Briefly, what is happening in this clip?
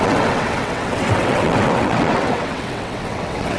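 Small waves breaking and washing up the sand.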